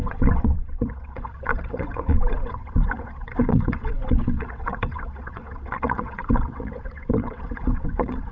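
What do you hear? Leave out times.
Choppy lake water slapping and splashing against a kayak's bow in quick, irregular splashes as the boat moves through the waves.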